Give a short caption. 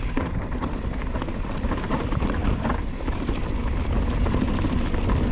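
Mountain bike descending a loose, rocky dirt trail at speed: a steady loud rush of wind on the microphone mixed with tyre noise on the dirt.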